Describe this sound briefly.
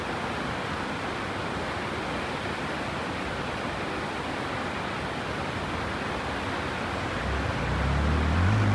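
Large waterfall: a steady, loud rush of falling water.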